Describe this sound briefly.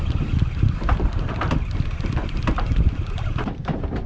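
Wind buffeting the microphone aboard a fishing boat at sea, a heavy low rumble with scattered short knocks.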